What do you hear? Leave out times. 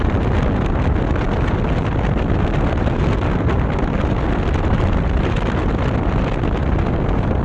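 Steady wind rushing over the microphone of a camera mounted on a moving motorcycle, with the bike's running and road noise mixed in underneath.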